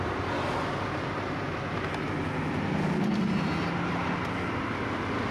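Car driving, heard from inside the cabin: steady road and tyre noise, with a brief louder swell and low hum about three seconds in.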